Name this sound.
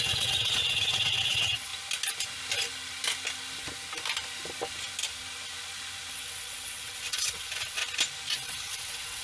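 power tool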